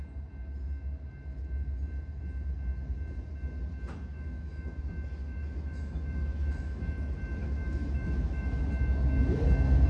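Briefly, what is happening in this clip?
BNSF freight train rolling through a grade crossing.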